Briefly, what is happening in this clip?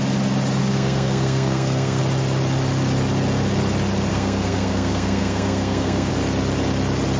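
The Catalina PBY-5A's two Pratt & Whitney R-1830 Twin Wasp radial engines running steadily in flight, heard from inside the flight deck. It is a constant low drone whose pitch shifts slightly a few times, over a steady rush of air.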